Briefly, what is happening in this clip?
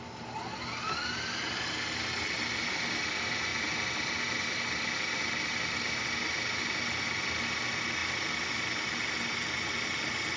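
Sony DVD/VCR combo's VHS deck rewinding a tape at high speed.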